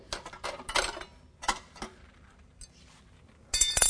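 Spring puller working the steel hanger spring on a Polaris RZR XP 1000's exhaust muffler: a few light metallic clicks, then a louder ringing metallic clatter near the end.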